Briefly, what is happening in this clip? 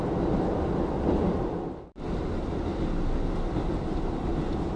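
KiHa 40 diesel railcar under way, its engine and wheels on the rails making a steady running noise.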